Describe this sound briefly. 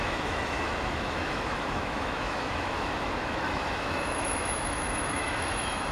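Double-stack container train cars rolling past: a steady, even noise of steel wheels on the rails.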